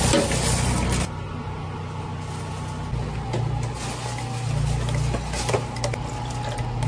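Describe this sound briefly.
Drink-shop counter sounds.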